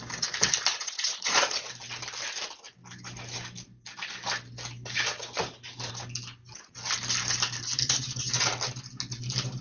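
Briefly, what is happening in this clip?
Trading card packs being torn open and the cards handled: a busy run of crinkling, rustling and quick flicking of wrappers and card stock.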